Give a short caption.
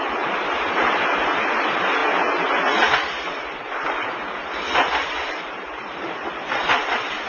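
W & H tilt tray sortation conveyor running: a steady mechanical rush from the moving tray carousel.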